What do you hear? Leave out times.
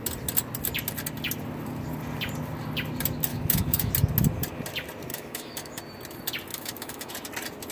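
Small metallic clicks and rattles from hands handling hose clamps and fittings around a diesel engine's turbo.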